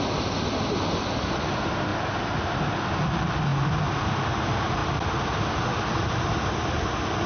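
Steady outdoor background hiss, even and unchanging, with a brief faint low murmur about three seconds in.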